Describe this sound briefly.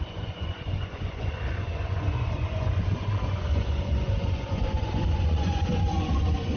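Alstom X'Trapolis 100 electric train pulling into a platform and slowing: the motor whine falls steadily in pitch over a low rumble of wheels on rail.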